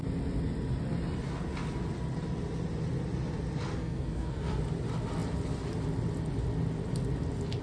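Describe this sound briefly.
Steady low rumble from the furnace under pans of boiling sugar syrup.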